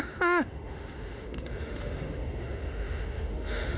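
A freight train rolling past: a steady low rumble of the passing train, opened by a brief excited vocal sound at the very start.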